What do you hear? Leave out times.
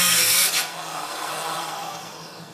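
Angle grinder's abrasive wheel cutting into a microwave oven's sheet-metal casing: a loud grinding with the motor's pitch sagging and recovering as the wheel bites.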